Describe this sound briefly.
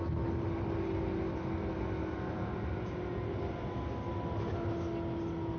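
Inside a running Tobu Tojo Line electric express train.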